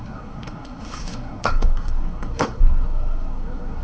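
Thick trading cards handled by hand on a table, with two sharp clicks and soft knocks about halfway through.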